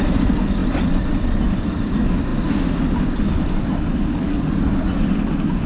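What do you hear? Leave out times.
Steady low rumble of wind buffeting the microphone and tyre noise from a bicycle rolling over a paved street.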